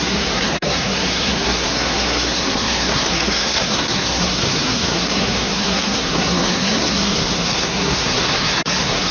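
Steady hiss with a low hum from a noisy analog videotape soundtrack, cutting out for an instant twice.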